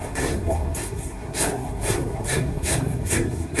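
Sandpaper rubbed by hand back and forth on a metal balcony railing, a rhythmic scraping of about three strokes a second, sanding the railing down to prepare it for painting.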